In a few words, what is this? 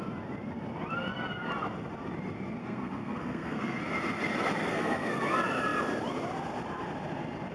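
roller coaster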